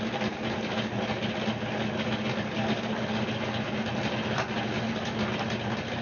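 A steady low hum with an even hiss over it; nothing starts, stops or changes.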